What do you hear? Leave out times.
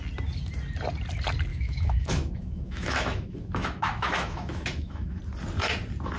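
Feet treading in wet, sloppy mud, with birds chirping over a low rumble.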